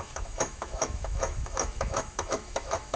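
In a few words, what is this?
bulkhead fitting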